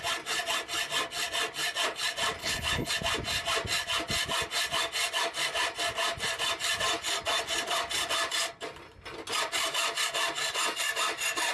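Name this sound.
hacksaw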